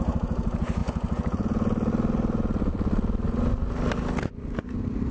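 Yamaha XT 660 Z Ténéré's single-cylinder four-stroke engine under way on a gravel road, with a steady, fast thumping beat. The sound dips sharply for a moment just after four seconds in, then picks up again.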